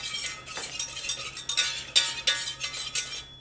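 Wire whisk scraping and clinking against the inside of a stainless steel saucepan in quick, repeated strokes, stirring a foaming butter-and-flour roux as it cooks.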